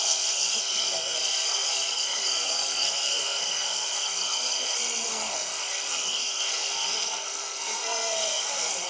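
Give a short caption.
CNC oxy-fuel cutting torch hissing steadily as it burns through steel plate, cutting out a flange.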